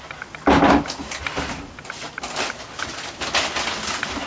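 Unboxing a foam model jet kit: a single thump just under a second in as the fuselage is set down, then irregular rustling of the plastic wrapping and box as the next parts are lifted out.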